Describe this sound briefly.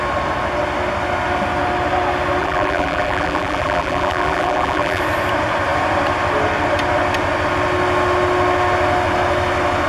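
Steady drone of a large cable ship's engines and machinery as it passes close by, with a faint humming tone that comes and goes. It grows slowly louder as the ship nears.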